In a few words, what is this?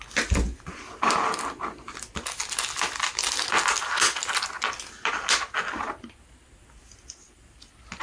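plastic bag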